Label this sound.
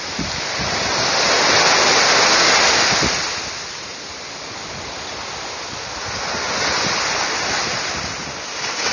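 ocean waves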